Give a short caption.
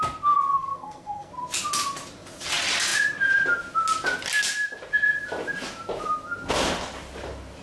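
A man whistling a tune, short held notes stepping up and down, with several knocks and clatters in between.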